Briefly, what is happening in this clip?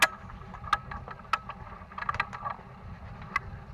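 Sailboat's inboard engine running steadily at low revs in slow ahead gear, a low rumble.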